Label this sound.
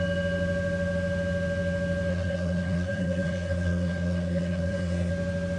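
chime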